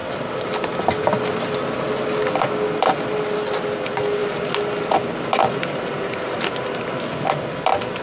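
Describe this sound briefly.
Yellow foam craft petals being handled and nested together by hand: scattered light clicks and taps at irregular intervals, with a few faint squeaks of foam rubbing on foam.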